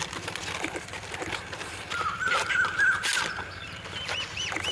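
Small birds chirping in short repeated calls, a quicker series of about three a second near the end. Under them, light crackling and one sharp snap just past the middle as a fresh green palm leaf is creased and folded by hand into a cup.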